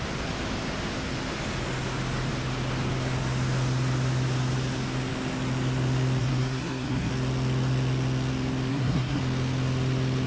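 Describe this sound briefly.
Pitts aerobatic biplane's piston engine and propeller running at steady power, heard from on board under heavy wind rush. The engine note shifts a little in pitch several times as the plane manoeuvres.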